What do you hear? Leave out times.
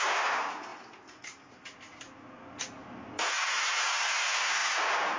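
Glock 19 pistol fitted with an auto sear, firing full-auto bursts at a cyclic rate of about 1,200 rounds a minute, with the shots running together in the range's echo.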